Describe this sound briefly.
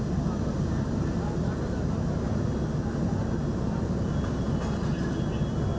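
Fire engine's diesel engine running steadily to drive its water pump, a constant low drone, with people talking faintly nearby.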